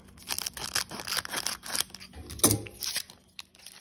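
Foil Pokémon booster pack crinkling and crackling as it is handled and torn open by hand, in a series of quick irregular crackles.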